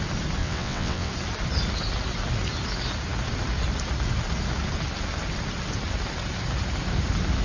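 Heavy rain falling steadily, with a deep low rumble underneath that swells near the end.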